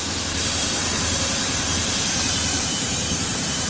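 Toy RC flying-ball drone's small propellers whirring steadily, with a brief knock near the end.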